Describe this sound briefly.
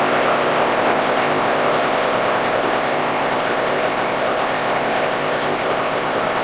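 Helicopter noise heard from on board: a steady loud rush of rotor and wind.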